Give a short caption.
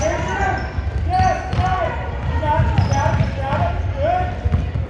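A basketball bouncing on a hardwood gym floor as it is dribbled, with indistinct voices of players and spectators carrying through the gym.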